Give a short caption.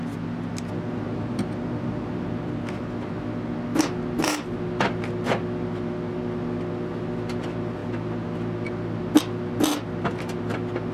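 Small piece of sheet steel being worked by hand.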